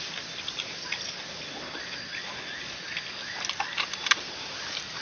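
A person chewing grilled pork rib, with short wet mouth clicks and smacks scattered through, a cluster of them about four seconds in, over a steady background hiss.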